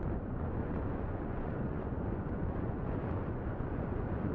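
Steady low rush of wind buffeting the microphone while riding a Yamaha Ray ZR 125 scooter, mixed with road noise.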